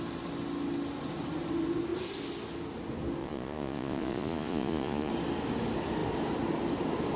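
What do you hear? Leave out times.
New York City subway trains in the station: a steady low hum.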